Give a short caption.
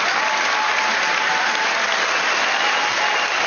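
A large theatre audience applauding, breaking out all at once and holding loud and steady.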